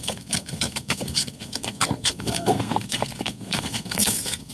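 Two puppies suckling from their mother dog: irregular wet smacking and sucking clicks, with one sharper click about four seconds in.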